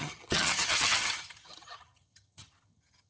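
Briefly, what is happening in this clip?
Slime being worked by hand in a glass bowl.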